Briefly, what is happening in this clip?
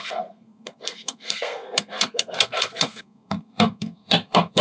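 Small magnetic balls clicking as they snap onto one another, in irregular runs of sharp clicks alternating with longer stretches of rapid rattling.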